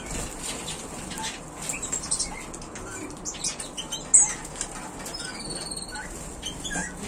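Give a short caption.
Small finches in an aviary.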